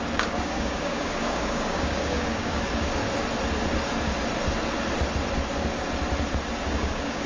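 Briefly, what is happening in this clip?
Steady low rumble and hum of kitchen machinery.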